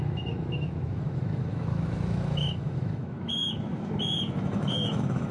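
A pea-type traffic police whistle blown in a series of short blasts: three quick chirps at first, then single blasts, with the three loudest coming in the second half. A low, steady rumble of motor traffic runs underneath.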